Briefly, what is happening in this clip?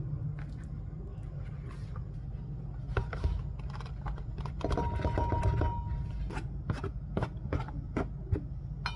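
Kitchen food-prep handling.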